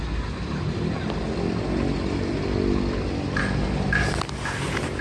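A motor vehicle engine hums steadily, loudest through the middle, over a low rumble of wind on the microphone. A few short high chirps and clicks come near the end.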